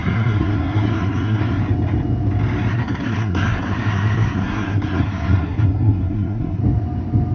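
Steady rumble and rail noise of a Caltrain commuter train, heard from inside a bi-level passenger car.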